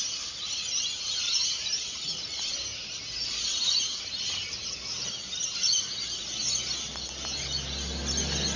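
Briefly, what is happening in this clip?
A flock of rainbow lorikeets screeching and chattering, many shrill calls overlapping at once.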